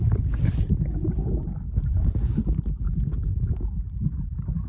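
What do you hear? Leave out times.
Muffled underwater sound of water moving around a swimmer's camera.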